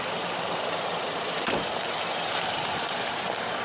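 Steady outdoor hiss with one sharp, loud click or knock about halfway through, followed by a few faint light ticks.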